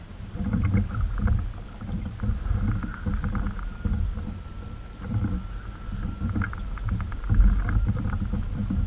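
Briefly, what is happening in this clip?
Water lapping against a plastic kayak's hull under a steady low rumble of wind on the camera microphone, with a few sharp knocks of gear against the hull.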